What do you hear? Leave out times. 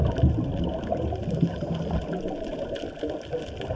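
Scuba regulator breathing heard underwater.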